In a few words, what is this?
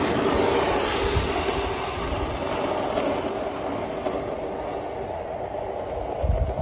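skateboard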